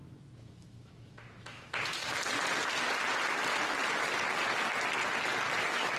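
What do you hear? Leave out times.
A concert band's final chord fades out in the hall.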